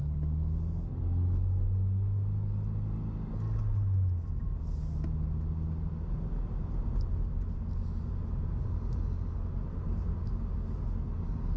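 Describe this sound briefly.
Toyota GR86's flat-four engine through a Borla S-Type exhaust, heard from inside the cabin while driving.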